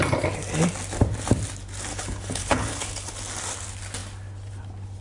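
Clear plastic shrink wrap being pulled off a cardboard box and crumpled in the hand: dense crinkling with a few sharp snaps, dying down about four seconds in.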